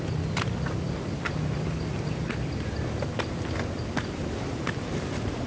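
Footsteps walking down stone steps, one sharp step roughly every second, over a faint steady insect buzz.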